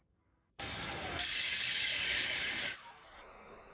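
A loud, steady hiss that starts suddenly about a second in, grows louder, and cuts off sharply at about three seconds, followed by a quieter steady rush of noise.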